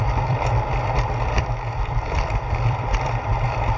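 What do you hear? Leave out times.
Steady low rumble of wind and road vibration picked up by a handlebar-mounted GoPro Hero 4 as a bicycle rolls along a concrete path, with small ticks and knocks from the joints and cracks in the pavement.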